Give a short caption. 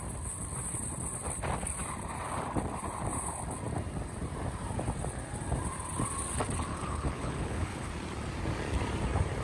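Riding noise from a motorbike at speed: wind buffeting the microphone over the engine and road rumble.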